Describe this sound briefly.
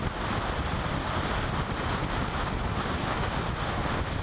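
Steady wind rush buffeting the microphone of a camera mounted on the outside of a car, over the tyre and road noise of the car driving at highway speed.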